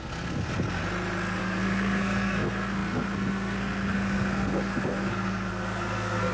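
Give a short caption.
John Deere 310SG backhoe loader's four-cylinder turbo diesel engine running as the machine drives and works its loader.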